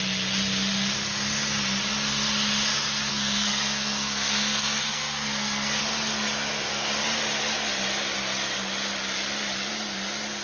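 Green pulling tractor's diesel engine running flat out under load as it drags the weight sled, a loud steady drone with a rasping exhaust. The engine sound drops off suddenly near the end as the throttle is cut at the end of the pull.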